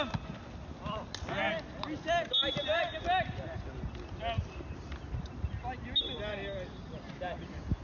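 Shouts and calls from players on an outdoor soccer field, several short cries overlapping, the loudest about two seconds in and again about five and a half seconds in. A single sharp knock, like a ball being kicked, comes about a second in.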